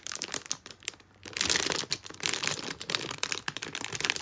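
Clear plastic bags holding plastic model-kit runners crinkling as they are handled. The crinkling dips briefly about a second in and is louder again from about one and a half seconds in.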